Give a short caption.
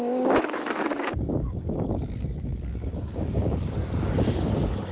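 SUV engine revving and pulling hard under load as it climbs a steep slope.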